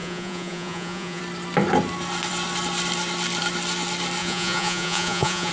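Diced garlic sizzling in hot oil from canned tuna in a frying pan. About one and a half seconds in, a utensil starts stirring it, with a few sharp knocks and scrapes against the pan, and the sizzle grows louder.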